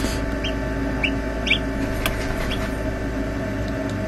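Newly hatched chicks peeping: several short, high peeps about half a second apart, over a steady hum.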